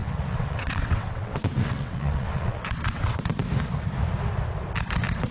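Fireworks display: aerial shells bursting in sharp, irregular bangs over a low rumble, turning into a fast string of cracks near the end.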